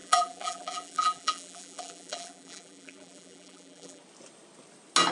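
Wooden chopsticks tapping the rim of a frying pan to knock the last scrambled egg onto a plate: about ten quick light taps in the first three seconds, each leaving the pan ringing briefly with a clear tone. Near the end comes one short, loud scrape.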